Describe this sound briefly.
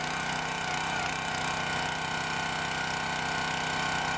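Small single-cylinder 6.5 PS OHV petrol engine of a log splitter running steadily.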